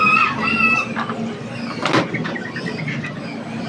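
Birds chirping in short high calls during the first second, with a single sharp knock about two seconds in.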